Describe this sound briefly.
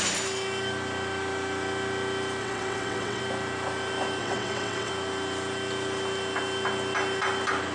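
Hydraulic PTO drive slowly turning a square baler's mechanism.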